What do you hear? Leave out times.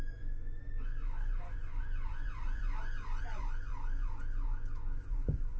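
Emergency vehicle siren.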